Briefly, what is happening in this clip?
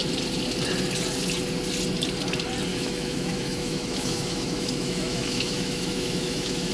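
Kitchen faucet running steadily into a stainless steel sink, the stream splashing over a kitten being washed, with a steady hum underneath.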